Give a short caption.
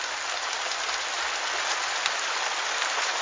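Steady rainfall.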